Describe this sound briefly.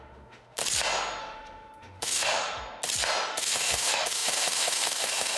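Suppressed 5.56 AR-pattern rifle (a 15.1-inch Type A Rifle Company SPR with an Otter Creek OCM5 suppressor) firing.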